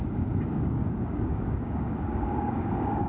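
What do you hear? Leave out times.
Steady low vehicle rumble.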